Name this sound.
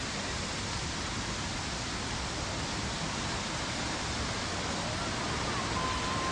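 stream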